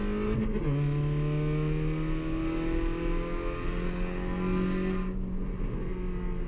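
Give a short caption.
Car engine accelerating hard through the gears.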